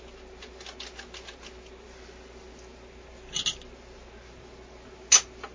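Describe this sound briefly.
Metal clicks and snaps from hands working the parts of a record changer mechanism, refitting its clips and moving its levers.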